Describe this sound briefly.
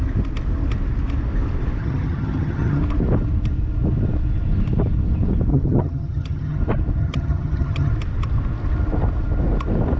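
Wind buffeting a GoPro action camera's microphone on a moving bicycle, with road rumble and scattered sharp clicks and rattles.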